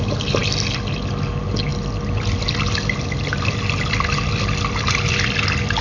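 Chicken stock being poured in a steady stream from a jug into a stockpot of chicken pieces and liquid: a faint, even splashing trickle.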